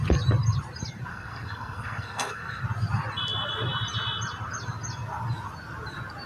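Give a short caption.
Small birds chirping repeatedly in outdoor background ambience.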